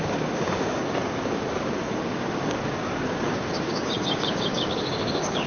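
Steady outdoor background hiss, with a small bird singing in the second half: a run of quick high chirps, a fast trill, then a couple of falling notes.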